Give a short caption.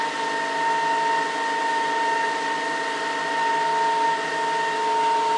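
Single-jet Pelton micro-hydro turbine and its direct-coupled permanent-magnet generator running steadily under load: an even rushing hiss with several steady whining tones.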